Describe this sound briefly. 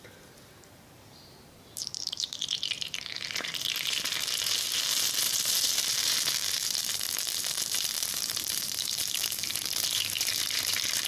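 Hot oil sizzling in a miniature wok as jalebi batter fries.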